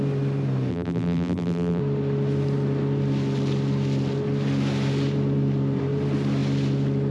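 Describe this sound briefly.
Outboard motor on an inflatable dinghy running under way across choppy sea, a steady drone that dips slightly in pitch a couple of times, with water rushing past the hull and wind on the microphone.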